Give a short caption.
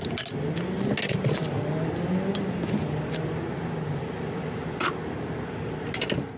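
Small metal jigsaw parts clinking and clicking as they are handled.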